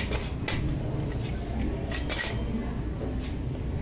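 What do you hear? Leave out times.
Irregular light metallic clicks and clinks as the wheel guard's clamp band is worked onto the gear-head collar of an angle grinder that is switched off.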